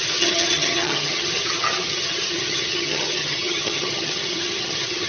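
Sliced onions frying in oil in a clay handi: a steady sizzle, the onions still softening and not yet browned. A few light clicks of metal tongs against the pot about half a second in.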